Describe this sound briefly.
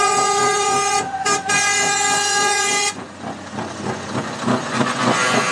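Truck air horn blowing long, steady blasts.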